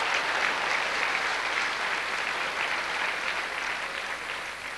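Audience applauding steadily after a punchline, easing off slightly near the end.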